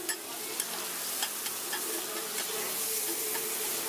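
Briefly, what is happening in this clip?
Chopped garlic, onion and red chili sizzling on a hot flat iron griddle while metal spatulas scrape and click against the iron as they toss the food, over a steady hum.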